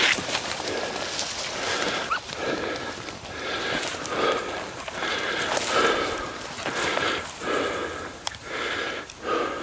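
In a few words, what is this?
breathing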